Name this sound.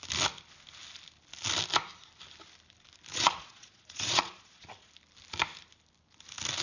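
knife chopping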